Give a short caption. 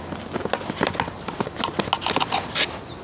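A knife slicing lengthwise through a rolled log of bread dough, its blade ticking and scraping against the metal board beneath in a run of irregular sharp clicks.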